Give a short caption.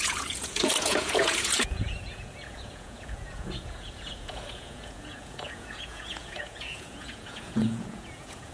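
Hands sloshing raw chicken legs in a steel basin of water.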